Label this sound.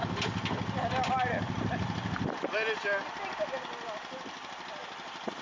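vehicle engine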